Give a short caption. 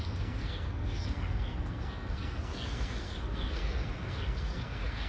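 Small birds chirping in quick, short notes over a steady low rumble of outdoor background noise.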